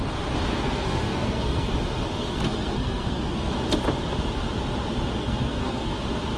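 Steady road noise inside the cab of a moving GMC pickup truck.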